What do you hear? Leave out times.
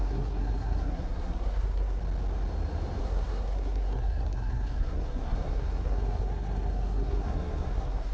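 Tugboat's diesel engines running steadily, a heavy low drone, muddied by vibration of the camera mount.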